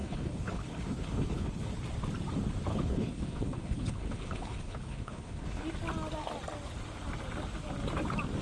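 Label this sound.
wind and waves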